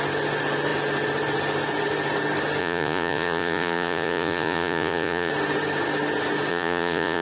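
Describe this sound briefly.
Kenwood food processor's blender jug running at a steady whir, blending a thick yogurt mixture.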